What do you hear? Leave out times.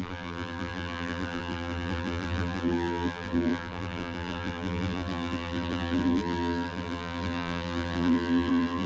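Dirt bike engine being ridden along a rough forest single-track.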